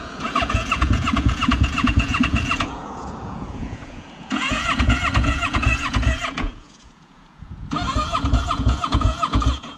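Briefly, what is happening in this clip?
A sport quad's engine being cranked in short bursts.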